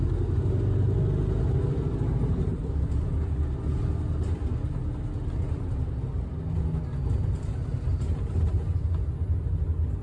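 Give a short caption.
Tokyu city bus running on the road, its engine and drivetrain making a deep rumble.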